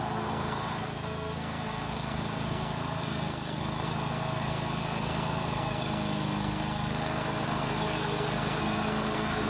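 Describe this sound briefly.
Duricut 820 walk-behind rotary lawn mower's 159cc petrol engine running steadily as the mower is pushed through grass, cutting.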